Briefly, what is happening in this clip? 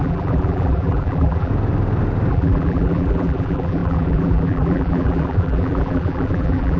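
Miniature ride-on locomotive, a replica Class 91, running steadily along the track: an even low drone and rumble that holds steady throughout.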